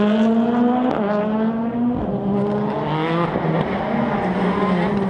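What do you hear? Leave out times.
Turbocharged four-cylinder World Rally Cars, a Citroën DS3 WRC among them, driven flat out one after another. Each engine revs up, drops back at every gear change and falls away under braking.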